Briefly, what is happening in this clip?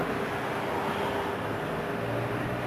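Steady road traffic noise: car engines running nearby with a low hum, without a break.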